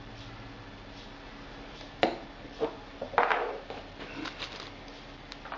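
A sharp click, then small metal clinks and rattles as loose metal leather studs are picked out of a small plastic box, with a few scattered ticks after, over a faint steady hum.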